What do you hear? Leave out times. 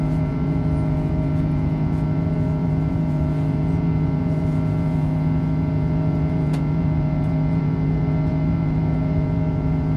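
Airbus A330-300's Rolls-Royce Trent 700 engines heard inside the cabin during the climb: a loud, steady drone with a low rumble and several held humming tones that do not change.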